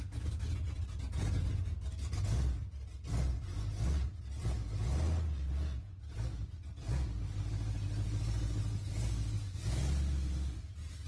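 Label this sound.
truck engine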